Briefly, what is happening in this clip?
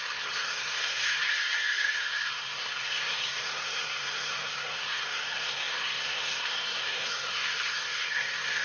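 Handheld corded power tool cutting through a wooden board.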